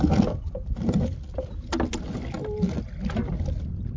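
Shallow lake water splashing and lapping around a wader handling a wire crab trap, with scattered short clicks and knocks over a steady low rumble of wind on the microphone.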